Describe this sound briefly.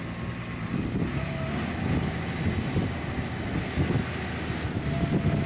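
Deutz-Fahr tractor engines running under load while pulling and running a Dewulf trailed harvester, its webs and elevator chains rattling steadily.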